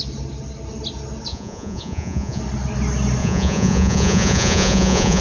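Motor vehicle engine running, growing louder from about three seconds in as it comes closer.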